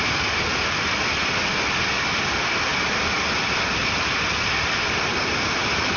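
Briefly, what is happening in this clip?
Harley-Davidson Street Bob V-twin at motorway cruising speed, heard as a steady rush of wind on the microphone over the engine's drone.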